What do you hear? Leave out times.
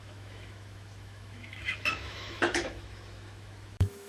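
Light metal clinks and scrapes of small steel parts being handled and fitted on a bench vise. There are four short scrapes over a steady low hum.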